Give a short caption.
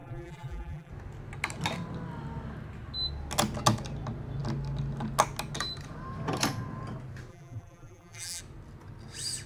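Badminton racket string being worked through the frame: a scatter of sharp clicks and snaps.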